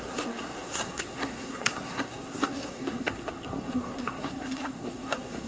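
Close-up chewing of a mouthful of fresh herbs, with many short wet clicks and crunches, over a faint steady low hum.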